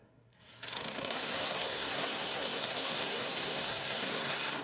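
Cordless impact wrench hammering a fastener tight on the front steering linkage (tie rod, drag link, idler arm). It starts about a second in, runs steadily for about four seconds as a rapid hammering buzz, then stops.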